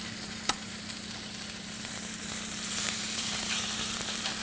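Raw pork chops sizzling in hot olive oil in a stainless steel skillet, a steady hiss that grows a little louder about three seconds in. One sharp click sounds near the start, as the tongs touch the pan.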